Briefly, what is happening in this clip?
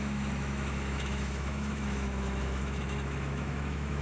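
Hydraulic excavator's diesel engine running steadily under load, heard from the operator's cab, with a higher hum that comes and goes and shifts a little in pitch as the boom and bucket dig mud out of the ditch. There are a few faint knocks.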